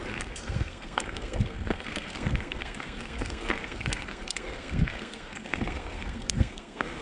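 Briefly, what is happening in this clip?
Giant XTC mountain bike climbing slowly up a steep dirt singletrack: tyres rolling over dirt and the bike rattling.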